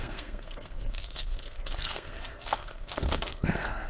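A sealed 2022 Topps Heritage baseball card pack being torn open by hand, its wrapper crinkling and crackling in irregular bursts.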